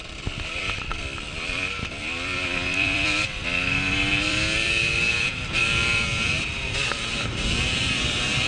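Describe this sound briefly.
Dirt bike engine running under a rider on a track, revving up and down over and over as the pitch climbs and falls.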